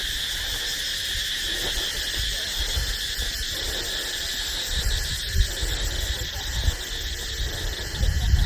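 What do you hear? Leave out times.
Steady chorus of crickets and other insects trilling in tropical vegetation, with the walker's footsteps on a concrete path at an even pace.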